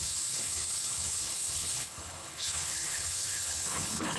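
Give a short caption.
Airbrush spraying paint.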